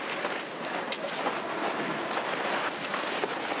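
Cross-country skis and poles on groomed snow as skiers skate past: a steady hiss with a few faint clicks.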